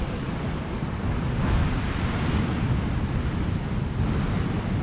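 Sea surf washing on the beach, with wind rumbling on the microphone; a wave's wash swells about one and a half seconds in.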